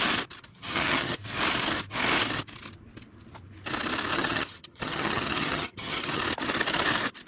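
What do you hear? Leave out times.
Sanding block with sandpaper rubbed back and forth over a blue-foam cowl plug in long rasping strokes.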